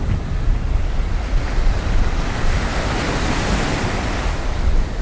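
Small waves breaking and washing up a sandy beach, with wind buffeting the microphone. The surf sound stops suddenly at the end.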